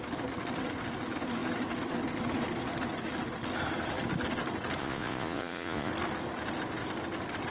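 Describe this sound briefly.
Aostirmotor S17 e-bike on the move: a steady motor hum over tyre and wind noise.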